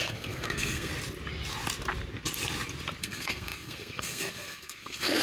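Soft wet squelching and light clicks as raw fish pieces are squeezed and turned by hand in a steel bowl, with one short, louder rasp of noise near the end.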